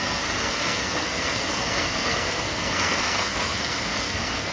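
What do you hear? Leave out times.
Steady rush of a waterfall: an even noise of falling water with no breaks.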